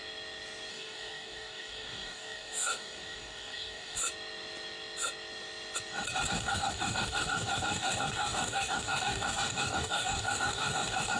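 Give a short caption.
Stuart Turner 5A model steam engine turning over slowly with a few separate exhaust puffs.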